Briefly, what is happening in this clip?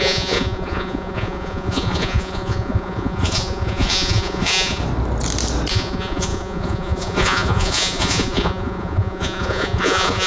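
Cooked Dungeness crab shell cracking and snapping as it is pulled apart by hand, in irregular sharp clicks and short crackles.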